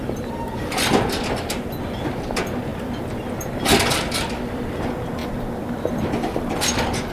Marina, Red Bridge State Recreation Area, Amboy, IN, USA - Boats knocking against a pier, Red Bridge State Recreation Area
Boats knocking against a pier, Red Bridge State Recreation Area. Recorded using a Zoom H1n recorder. Part of an Indiana Arts in the Parks Soundscape workshop sponsored by the Indiana Arts Commission and the Indiana Department of Natural Resources.